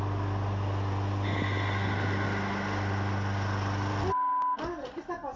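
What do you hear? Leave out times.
Petrol push lawn mower engine running steadily.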